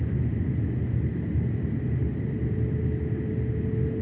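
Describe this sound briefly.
Steady low rumble of an Airbus A330-900neo's cabin on approach, from its Rolls-Royce Trent 7000 engines and the airflow.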